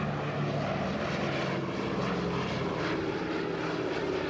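B-17 Flying Fortress flying past low, its four Wright R-1820 Cyclone radial engines and propellers giving a loud, steady, deep drone.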